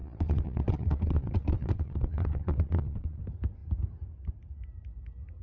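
Fireworks shells bursting in a rapid, dense barrage of bangs. About three seconds in, the bangs thin out into sparse crackles as the glittering stars fall.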